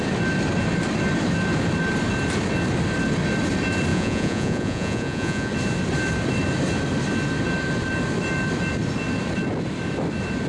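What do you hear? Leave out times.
Cars of a manifest freight train rolling past, their wheels rumbling steadily on the rails, with a thin steady high ringing tone above the rumble.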